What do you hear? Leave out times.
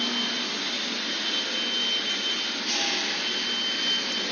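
KAIBO CNC DC-1317 double-column engraving and milling machine running: a steady mechanical hum with a high whine that comes and goes.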